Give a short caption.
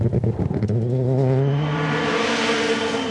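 Turbocharged four-cylinder World Rally Car engines at full throttle on gravel stages. The revs climb and drop sharply again and again through gear changes and lifts over several passes, with tyre and gravel noise underneath.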